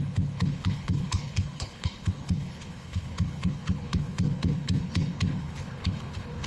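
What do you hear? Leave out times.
Granite pestle pounding long beans and chillies in a granite mortar.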